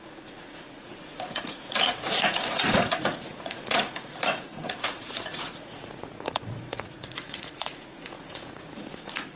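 Metal clicks and clatter of a hand-lever cigarette tube filling machine being worked, with a dense run of sharp clicks about one and a half seconds in, then a few single clicks spaced out toward the end.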